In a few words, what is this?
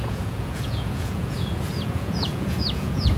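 rooster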